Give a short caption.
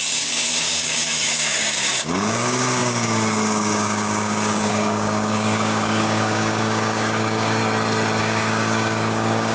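Portable fire pump's small petrol engine running at high revs while it pumps water through the attack hoses.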